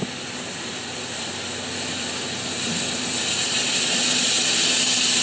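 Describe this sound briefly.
JNR Class C57 steam locomotive C57 180 arriving at a station.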